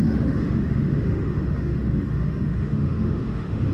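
Steady low rumble of heavy road traffic and a moving vehicle, with wind noise on the microphone.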